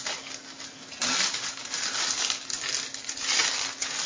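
Plastic bag crinkling and rustling in repeated bursts from about a second in, as ground pork is emptied from it into a steel mixing bowl.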